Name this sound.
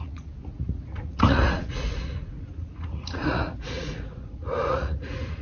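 breathing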